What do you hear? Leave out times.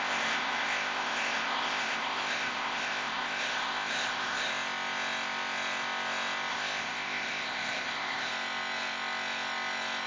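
DeWalt variable-speed polisher running steadily with a yellow airway cutting wheel loaded with rouge, buffing an aluminum car wheel: a steady, even motor whine.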